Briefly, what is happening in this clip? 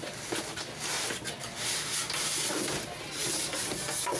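A cardboard TV box being handled and opened: flaps scraping and rustling, and foam packing blocks rubbing and knocking as a flat-screen TV is slid out.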